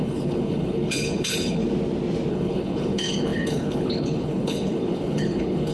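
Forks and spoons clinking against plates as two people eat: a handful of short, sharp clinks, the loudest about a second in, over a steady low hum.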